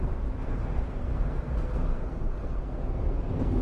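Yamaha Ténéré 700's parallel-twin engine running under way on a dirt track, mixed with wind buffeting the microphone. A steadier engine tone comes through more clearly near the end.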